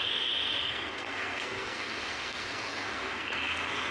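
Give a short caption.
Steady wind and rolling noise from riding an electric bicycle, broken by several short high-pitched whines.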